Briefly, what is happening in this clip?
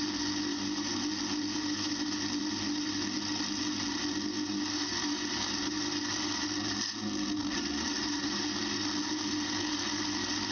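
1952 Allis-Chalmers WD tractor's four-cylinder engine running steadily under way, together with the whirring of its mounted two-row corn picker.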